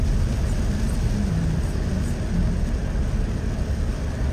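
Steady low rumble of a car driving on a wet road, heard from inside the cabin, with the hiss of tyres on the wet pavement.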